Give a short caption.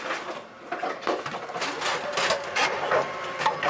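Plastic bottles being fed into a Tomra T-Series reverse vending machine: crinkling and clattering plastic as each bottle goes into the round intake.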